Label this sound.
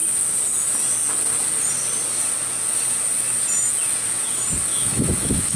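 pigeon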